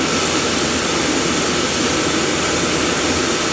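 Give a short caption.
Tunnel car wash machinery running.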